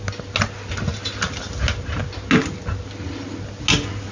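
Metal spoon clinking against a stainless-steel soup pot during stirring: about seven scattered sharp clicks, the loudest near the end.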